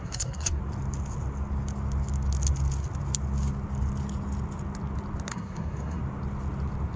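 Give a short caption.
Prehensile-tailed porcupine chewing crunchy food close up.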